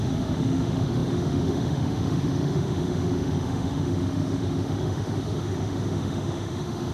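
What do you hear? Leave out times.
Steady rushing of a rocky woodland creek, heard as a constant low rumble of water, with a faint steady high whine above it.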